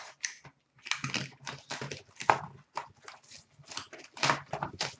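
Plastic shrink wrap being torn and peeled off a sealed box of hockey cards: an irregular run of short crinkling, crackling rustles, with the cardboard box being handled.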